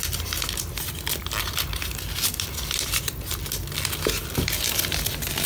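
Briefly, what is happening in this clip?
Origami paper crinkling and crackling in many small irregular clicks as hands fold and crease it.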